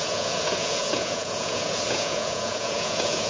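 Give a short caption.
Pork bones sizzling in hot oil in a steel wok as a metal ladle stirs them, with scattered clicks and scrapes of the ladle against the wok.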